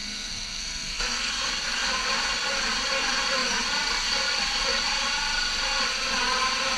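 Cordless drill spinning a 1.5-inch hole saw through half-inch plywood: a steady whirr that gets louder about a second in as the saw bites into the wood, then stops shortly before the end once it breaks through the layer.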